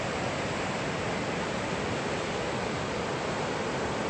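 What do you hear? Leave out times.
Rapids of the Niagara River rushing through the gorge: a steady, unbroken rush of white water.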